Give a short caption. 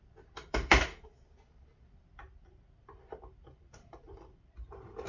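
Plastic clicks and knocks as a clear plastic feed tube is pushed and fitted into a Dillon case feeder and a 3D-printed sorter box.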